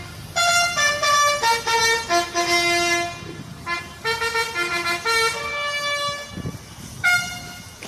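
Military bugle call: a string of held and short notes on a few pitches, opening on a long low note and then moving up and down among higher ones, with a brief noisy burst near the end.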